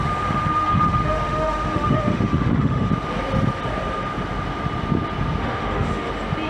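Class 66 diesel locomotive approaching slowly, its two-stroke V12 engine giving a continuous low rumble, with a steady high-pitched tone running above it.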